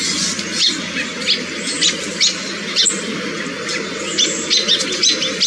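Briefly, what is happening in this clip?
Small songbirds calling.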